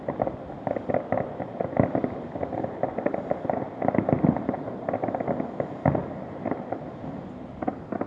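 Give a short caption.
Fireworks going off: a dense, continuous string of bangs and crackles from many aerial shells bursting.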